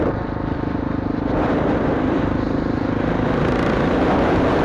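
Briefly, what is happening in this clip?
Motorcycle riding at road speed: a loud, steady rush of wind over the microphone.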